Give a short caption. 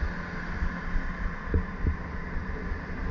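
Wind buffeting the camera microphone on a moving bicycle, over a steady hum of city traffic.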